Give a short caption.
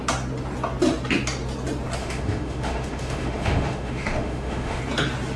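A dog squeezing through a narrow gap beside a door: scattered knocks and clicks.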